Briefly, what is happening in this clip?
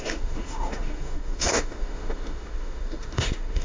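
Close-miked eating of soft durian flesh: wet mouth and lip smacks with a few sharp clicks.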